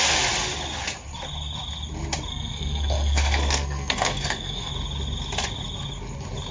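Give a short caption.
A collage of layered everyday recordings.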